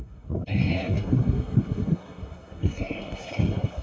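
Camel calling twice, a short call about a second in and a longer one near the end, over low irregular thumps.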